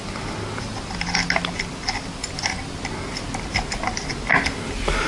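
Mostly near silence with a few faint clicks of fingers handling an air strut's metal stud and nut, and one sharper click about four and a half seconds in.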